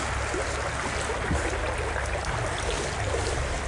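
Small stream's running water flowing steadily.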